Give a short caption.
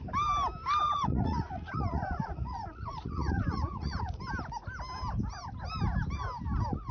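A litter of three-week-old yellow Labrador puppies whimpering and crying: many overlapping high-pitched, rising-and-falling cries, the young pups unsettled at being outdoors.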